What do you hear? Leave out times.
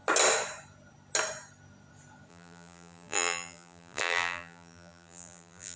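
A spoon stirring thick chili dipping sauce in a small bowl, scraping and clinking against the bowl in long runs of stirring.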